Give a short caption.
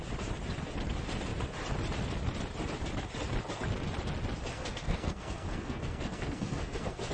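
Wind buffeting the microphone at the open window of a moving Indian Railways train, with the train's steady running noise underneath.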